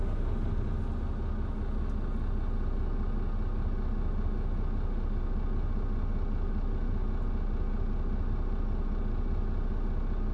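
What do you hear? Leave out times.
Mercedes-Benz Citaro C2 G hybrid articulated bus's diesel engine running steadily at an even speed.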